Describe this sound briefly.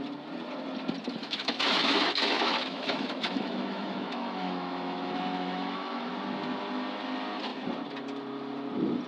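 Volvo 240 rally car's engine heard from inside the cabin under hard acceleration, revs repeatedly climbing and dropping through the gears. Several short loud rushes of noise, like gravel spraying against the underbody, break through at intervals.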